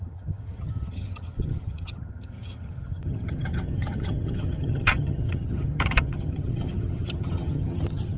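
Small metal clicks and scrapes as a steel control cable and its metal end fittings are handled and hooked up. About three seconds in, a steady low rumble starts and continues underneath, with a few sharper clicks over it.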